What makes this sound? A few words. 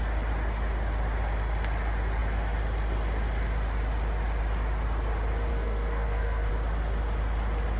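crane engine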